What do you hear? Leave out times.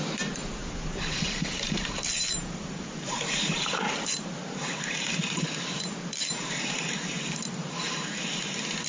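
Small splashes and lapping of water against a kayak.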